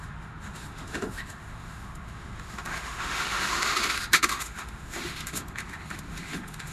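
Plastic RV sewer hose being handled and set into a dump station inlet, with scattered light clicks, a rustling hiss about three seconds in, and a sharp click or knock just after. A steady low rumble runs underneath.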